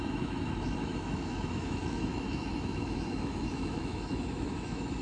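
Portable gas camp stove burner running steadily under a pot: a constant, even rushing noise.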